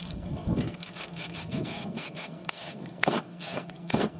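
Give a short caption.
Aerosol spray paint cans hissing in short bursts, spraying paint onto a stencil.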